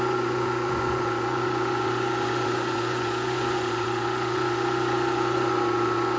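Electric motor of a homemade 18-inch disc sander running steadily at speed with its freshly static-balanced disc, an even hum with no change in pitch.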